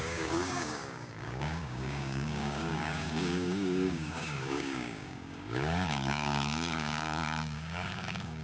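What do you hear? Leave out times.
Motocross dirt bike engine revving hard and backing off, again and again, as it is ridden through jumps and corners. The pitch climbs and drops many times.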